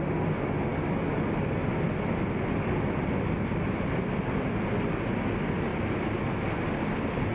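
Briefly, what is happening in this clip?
Steady, loud mechanical drone and rush of a car ferry's engines and ventilation, heard from the outer promenade deck.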